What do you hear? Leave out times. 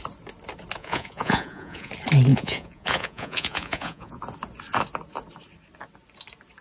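Small clear plastic baggie crinkling and a little plastic storage pot clicking and tapping in the hands as diamond-painting drills are tipped from the bag into the pot.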